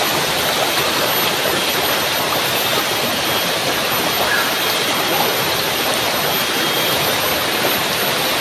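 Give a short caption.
Shallow river flowing swiftly around rocks: a steady, even rush of running water.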